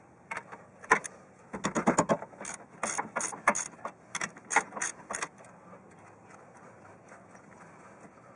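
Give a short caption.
Ratchet wrench clicking as it is worked on a brake caliper mounting bracket bolt.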